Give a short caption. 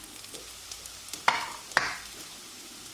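Fried rice in a hot wok sizzling faintly while a spatula scoops and presses it into a bowl, with frequent scrapes and taps of the spatula on the wok and bowl.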